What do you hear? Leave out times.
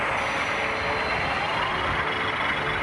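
Anime soundtrack effect.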